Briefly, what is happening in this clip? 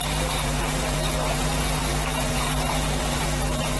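A few faint, light clicks and taps as artificial flower stems are pushed and adjusted in a vase, over a steady low hum.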